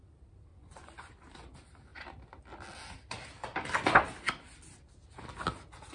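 Paper pages of a picture book rustling and flapping as a page is handled and turned by hand, starting about half a second in and loudest a little after three and a half seconds in.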